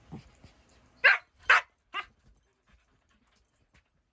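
Husky puppy giving three short, sharp barks in quick succession, about half a second apart.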